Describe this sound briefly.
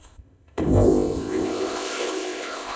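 Commercial flushometer toilet flushing.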